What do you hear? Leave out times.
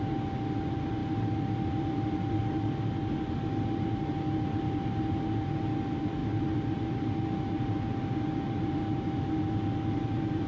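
Boeing 777-300ER's GE90-115B turbofan heard from inside the cabin in flight: a steady deep rumble of engine and airflow noise with a thin whine held on one pitch above it, unchanging throughout.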